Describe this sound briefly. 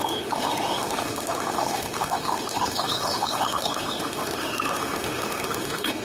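Tea poured from a ceramic teapot into china cups: a faint, wavering trickle.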